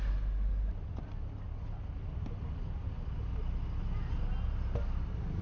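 Busy street-side market ambience: a steady low rumble of traffic with indistinct background voices, and a few faint clicks.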